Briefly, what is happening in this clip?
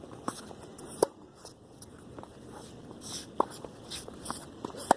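Tennis rally on a hard court.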